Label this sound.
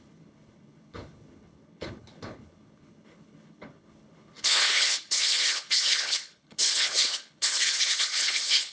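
compressed air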